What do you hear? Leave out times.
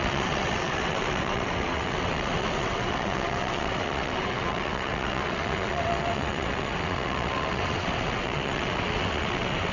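Steady rumble and whine of a Boeing 787-8 under pushback.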